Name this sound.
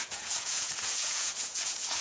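footsteps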